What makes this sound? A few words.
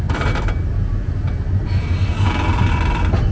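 train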